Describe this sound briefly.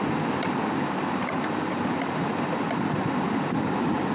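Computer keyboard keys clicking in an irregular string as a sentence is typed, over a steady background hiss and rumble.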